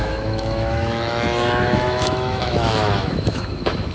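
An engine droning steadily, its pitch dropping slightly about three seconds in, with a sharp click just before the end.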